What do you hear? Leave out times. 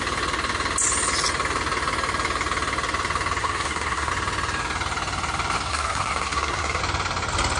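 Sonalika DI 50 three-cylinder diesel tractor engine running steadily.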